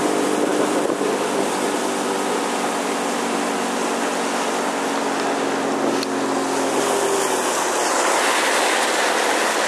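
Motorboat engine running at a steady speed under a loud rush of water along the hull. About seven seconds in the engine hum fades and the hiss of splashing water grows.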